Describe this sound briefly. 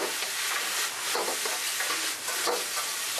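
Fried rice being stir-fried in a wok: a steady frying sizzle with frequent sharp clanks of the ladle against the wok.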